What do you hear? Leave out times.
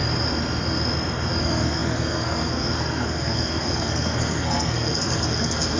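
Crickets trilling steadily in one high, unbroken tone, over a low background rumble.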